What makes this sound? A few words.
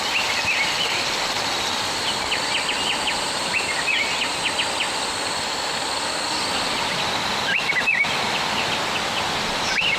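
rustling plants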